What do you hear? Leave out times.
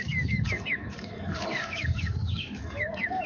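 Chickens clucking.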